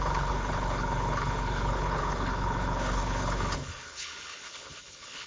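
Airbrush compressor running with a steady hum. A hiss of air comes in about two and a half seconds in, the motor cuts out about a second later, and the hiss carries on more quietly, fading out shortly before the end.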